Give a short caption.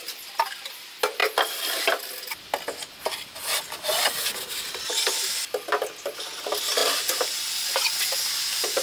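Wooden drawers sliding in and out of a steel-framed cabinet: wood rubbing on wood, with scattered knocks and clacks.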